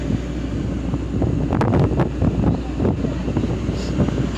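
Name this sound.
wind noise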